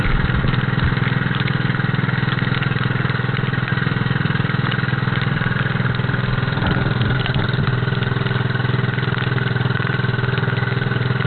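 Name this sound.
boat engine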